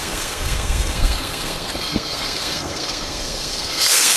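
Small firework rocket from a Galaxy set launching from its launcher: a sudden, loud, short rushing whoosh about four seconds in, after a few seconds of wind rumbling on the microphone.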